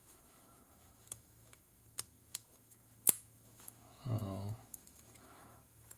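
Small sharp clicks and taps of plastic model-locomotive parts being pressed and fitted together by hand, the loudest a little past two and a half seconds in, with a brief vocal murmur about four seconds in.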